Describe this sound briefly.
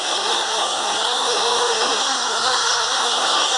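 Hitachi corded angle drill's electric motor running on its lowest speed setting.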